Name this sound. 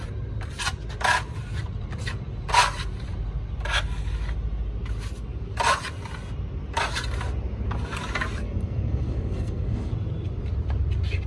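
trowel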